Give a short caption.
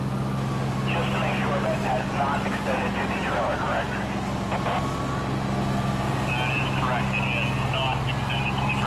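A fire engine runs steadily with a low, even hum while its hose line flows water onto a car fire.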